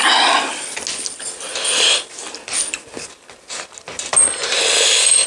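Hands tearing apart a whole crispy fried chicken: crackling rips of fried skin and meat in three bursts, the loudest about half a second in, another around two seconds, and a longer one of over a second near the end.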